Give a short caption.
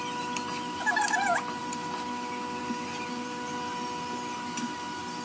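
Spatula stirring prawn masala in a metal kadhai, giving scattered sharp clicks and scrapes against the pan. A steady hum with several fixed pitches runs underneath.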